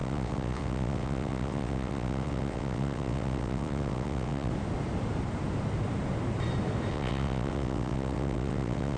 Ascolto il tuo cuore, città. I listen to your heart, city. Several chapters **SCROLL DOWN FOR ALL RECORDINGS** - Round midnight with sequencer but without LOL
"Round midnight with sequencer but without LOL in background in the time of COVID19" Soundscape
Chapter CXX of Ascolto il tuo cuore, città. I listen to your heart, city
Tuesday, July 27th – Wednesday, July 28th 2020, four months and seventeen days after the first soundwalk (March 10th) during the night of closure by the law of all the public places due to the epidemic of COVID19.
Start at 11:47 p.m. end at 00:## a.m. duration of recording 20’14”